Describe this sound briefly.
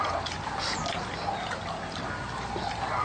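Eating by hand from ceramic plates.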